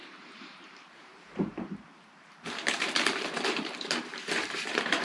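Plastic snack packet crinkling and rustling as it is handled, starting about two and a half seconds in after a quieter stretch.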